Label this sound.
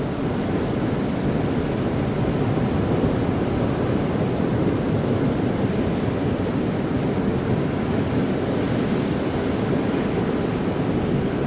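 ocean waves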